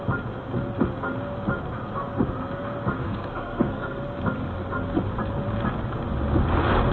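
A car's windscreen wipers sweeping rain off the glass, a short squeaking note and a click on each stroke, about three strokes every two seconds. Underneath is a steady rushing noise that swells near the end.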